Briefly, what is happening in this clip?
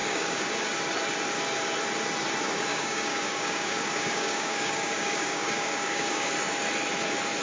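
Steady jet-turbine noise on an airport apron: an even roar with a constant high whine over it.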